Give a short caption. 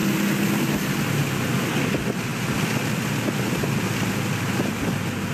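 A 2013 Subaru WRX, heard from inside the cabin, driving at speed with its turbocharged flat-four and aftermarket catless downpipe and cat-back exhaust droning steadily under road and wind noise.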